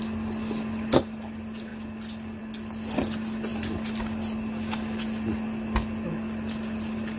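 Knocks and clicks of tableware and chopsticks at a meal table, over a steady low hum. There are a few sharp knocks; the loudest is about a second in.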